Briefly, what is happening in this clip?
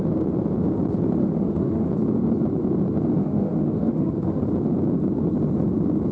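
Inside the cabin of a Boeing 737-800, its CFM56-7B turbofan engines running at takeoff thrust: a loud, steady, low rushing drone of engine and airflow noise as the jet leaves the runway and climbs.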